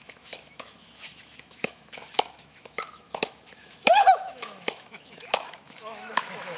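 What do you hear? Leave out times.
Pickleball rallies: paddles hitting the plastic ball in sharp, irregular hits, with players' voices in the background.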